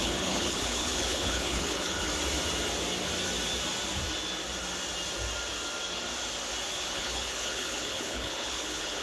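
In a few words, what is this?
floor sander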